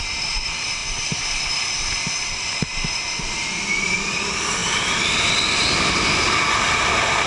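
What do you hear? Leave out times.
F/A-18E Super Hornet's twin jet engines on the catapult.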